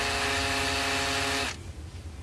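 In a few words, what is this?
cordless drill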